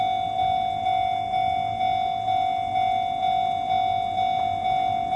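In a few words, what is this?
level crossing bell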